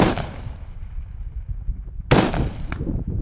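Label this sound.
gunshot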